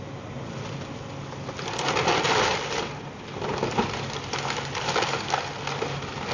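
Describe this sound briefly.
Excavator tearing apart a wooden house's roof and walls: bursts of wood cracking, splintering and debris crashing.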